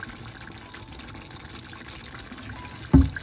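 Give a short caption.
Apple cider vinegar pouring from a bottle into a pot of simmering liver and sauce, a steady liquid hiss.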